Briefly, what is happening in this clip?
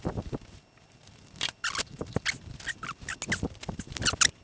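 Gloved hands handling car wiring loom, plastic split conduit and connectors: irregular clicks, scrapes and rustles as the wires are worked into place.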